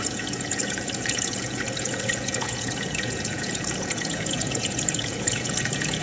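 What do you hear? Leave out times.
Steady bubbling and trickling of aquarium water, with many small pops, from the stream of air bubbles rising in the tank and its filter.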